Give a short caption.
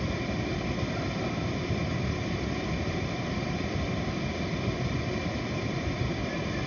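Air conditioner running steadily: an even rush of air with a low hum underneath and several faint steady tones above it.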